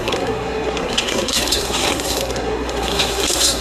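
Spice powder and whole seeds poured into a steel mixing bowl of gram flour: a few faint ticks and rustles over a low steady hum.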